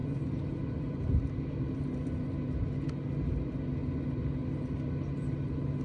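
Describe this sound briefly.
Cabin sound of a Boeing 737-800 taxiing: the steady hum and whine of its CFM56 jet engines at low taxi power.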